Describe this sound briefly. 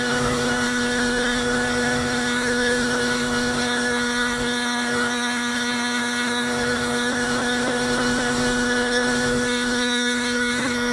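Dynam Hawk Sky RC plane's electric motor and propeller running steadily in flight, a continuous whine with wind rush over the airframe.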